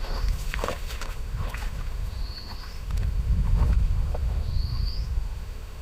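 Light splashing and sloshing of shallow water as a man wades and handles a cast net, over a low rumble. A bird gives three short rising whistles, about two and a half seconds apart.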